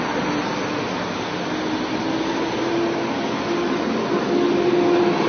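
Steady city street traffic noise, with a faint engine hum that grows slightly louder in the second half.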